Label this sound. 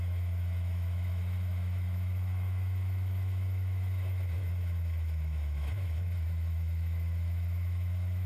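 rally car engine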